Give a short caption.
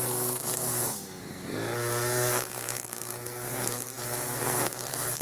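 Two-stroke brush cutter with a nylon-line trimmer head running at high revs while cutting grass.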